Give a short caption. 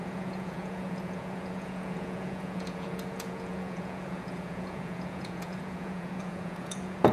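Water bubbling in a glass dab rig as a long hit is drawn through it, over a steady low hum.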